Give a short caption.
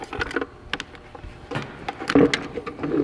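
Handling noise from a hard plastic sonar pod lid and a power cable being fed through it: irregular small clicks, knocks and rubbing.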